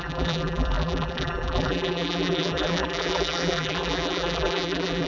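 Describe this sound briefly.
Wind buffeting the microphone and tyres rolling over a dirt road as a loaded touring bicycle coasts downhill, with many small clicks and rattles from the stones and the bike.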